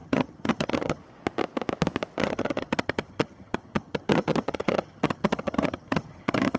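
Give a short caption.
Fireworks display.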